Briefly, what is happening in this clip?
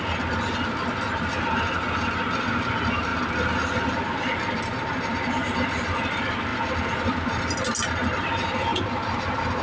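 Hard plastic toy pieces clicking and tapping as they are handled.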